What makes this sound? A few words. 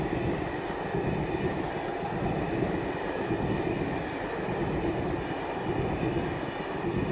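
train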